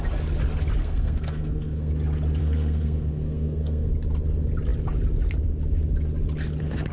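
A boat engine running steadily, with a few sharp clicks and knocks over it.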